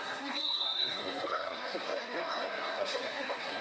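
Many voices chattering in a gymnasium during a wrestling meet. About half a second in, a high steady tone sounds for about a second, and a dull thud follows just after.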